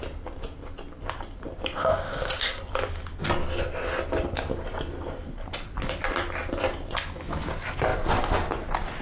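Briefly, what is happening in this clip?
A person eating spicy duck curry close to the microphone: chewing and biting, with many irregular mouth clicks and a few louder bites.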